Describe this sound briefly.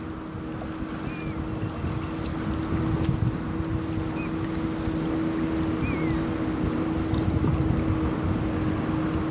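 A motor's steady hum with a constant drone, under a low wind rumble on the microphone.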